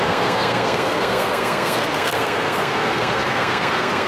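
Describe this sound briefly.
Ocean surf breaking on the shore below, a steady rushing wash that swells gently a couple of times, with a few faint high chirps.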